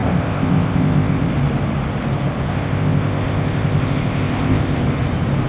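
Steady low drone of ship engines with a faint overtone, over a hiss of wind on the microphone.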